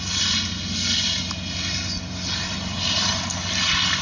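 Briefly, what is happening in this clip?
Tractor pulling a slurry tanker while spreading slurry through a splash plate: a steady low engine drone.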